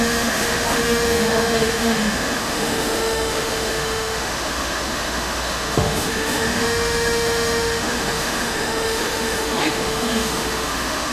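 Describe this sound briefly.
Wet/dry shop vacuum running steadily, with an even whine over a rushing hiss, as it draws up the leftover water in a drained hot tub; a few light knocks sound along the way.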